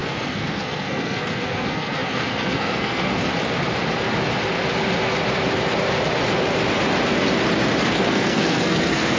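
Two Massey Ferguson 5711 tractors with round balers in tow running past close by, a steady diesel engine and machinery din that swells as they draw near around the middle and eases slightly near the end.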